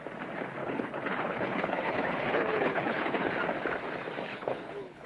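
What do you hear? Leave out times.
Horse-drawn stagecoach arriving and pulling up.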